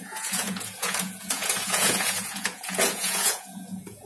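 Steel ladle knocking and scraping in a stainless steel pot of water as jaggery is put in: a series of short, irregular clinks and scrapes over a low steady hum.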